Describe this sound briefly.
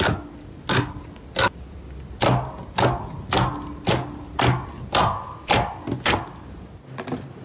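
Slime being kneaded and poked by hand.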